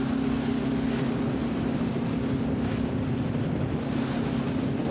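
Passenger ferry's engine running with a steady low hum, under wind buffeting the microphone and the rush of water past the hull.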